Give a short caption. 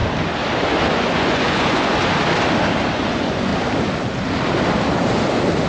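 Small waves breaking and washing up onto a sandy beach.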